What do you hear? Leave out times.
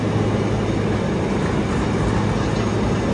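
Somboon Pattana combine harvester's engine running steadily.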